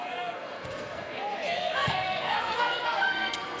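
Sneakers squeaking on a hardwood volleyball court in a run of short chirps, with one sharp hit of the ball about halfway through.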